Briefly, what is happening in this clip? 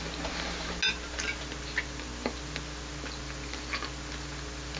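Metal spoon and fork clinking against a plate.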